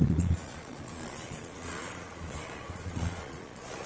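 Freight train of autorack cars rolling slowly past, a faint low rumble. A brief low thump comes just after the start, and a smaller one about three seconds in.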